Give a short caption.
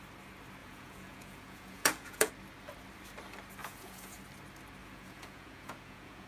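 Sharp metal clinks and knocks as a motorcycle's four-carburettor bank is handled and set down in a foil pan.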